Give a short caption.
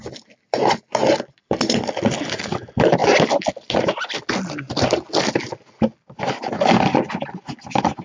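Gloved hands handling a cardboard trading-card box and its packs: irregular knocks, thunks and tearing of cardboard and wrapping.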